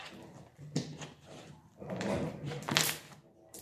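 Slime with jelly cubes mixed in being kneaded and squeezed by hand: irregular wet squelching and crackling, loudest about three seconds in.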